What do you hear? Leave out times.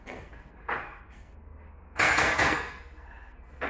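Pneumatic nail gun or stapler firing into the pine box-bed frame: about ten sharp shots, a few in quick clusters, each trailing off briefly.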